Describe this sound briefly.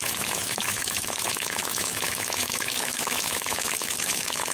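A thin stream of water pouring steadily from a small clear plastic tube and splashing onto wet sand.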